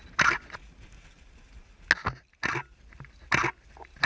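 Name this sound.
breathing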